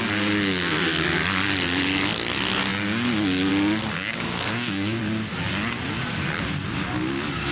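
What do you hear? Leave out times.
Motocross bikes racing: engines revving up and down through the gears as riders accelerate and back off, with more than one bike heard at a time.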